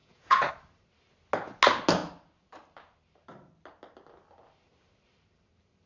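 Celluloid table-tennis ball clicking off paddle and table: a loud hit, then a quick run of three or four sharp knocks. The knocks then grow fainter and come quicker, like the ball bouncing away until it settles.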